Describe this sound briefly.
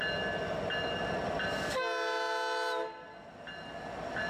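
A freight train's diesel locomotives pass close by, running loudly with a steady whine over their engines and the wheels on the rails.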